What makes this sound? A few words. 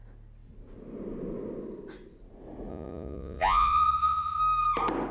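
wail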